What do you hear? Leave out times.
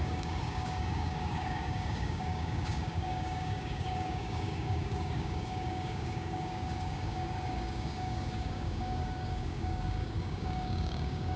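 Passenger train running: a steady rumbling noise with a continuous hum beneath it and a few sharp clicks.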